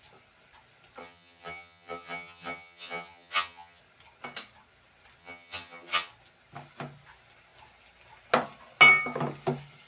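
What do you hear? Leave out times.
A metal spoon stirring in an aluminium cooking pot, with irregular clinks and scrapes against the pot.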